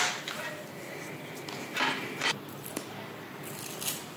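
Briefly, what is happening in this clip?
Handling noises: a few short clicks and rustles of plastic and wires being moved in the hands.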